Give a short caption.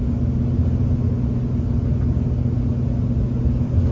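Single-deck bus's diesel engine and road noise heard from inside the saloon while driving.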